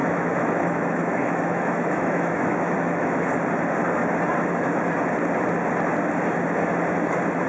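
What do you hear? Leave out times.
Steady cabin noise inside an Airbus A320 in flight: the rush of engines and airflow, with a steady low hum under it.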